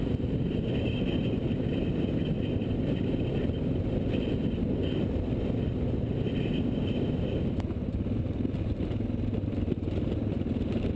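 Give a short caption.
Dual-sport motorcycle engine running steadily at trail cruising speed over gravel, heard from a camera on the bike through wind noise and rattling.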